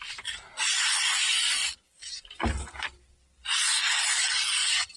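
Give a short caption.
A freshly sharpened Spyderco PM2 tanto blade, M4 steel with a 600-grit edge, slicing through lined paper.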